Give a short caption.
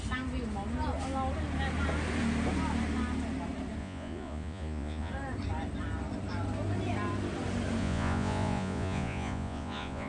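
Several people talking at a meal table, most likely in Khmer, over a steady low rumble of road traffic.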